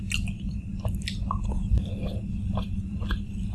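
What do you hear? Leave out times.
Close-up chewing and crunching of crisp fuchka (panipuri) shells with their filling: many sharp, irregular crackles and wet chewing.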